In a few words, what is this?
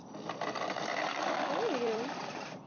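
RC truck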